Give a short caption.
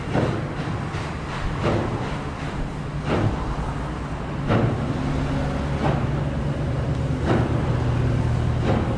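SY-class 2-8-2 steam locomotive working a loaded coal train.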